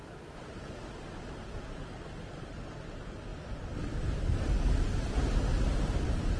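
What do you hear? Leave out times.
Ocean surf on a sandy beach beside rocks: a steady wash.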